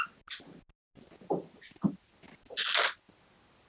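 A dry-erase marker squeaking and scratching on a whiteboard in a few short strokes as formulas are written, the loudest stroke about three seconds in.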